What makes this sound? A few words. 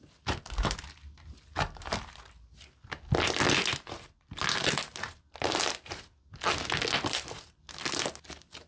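slime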